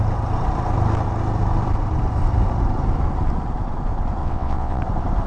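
Royal Enfield Himalayan's single-cylinder engine and the road rush heard from the rider's seat while cruising: a loud, steady low rumble with no change in pace.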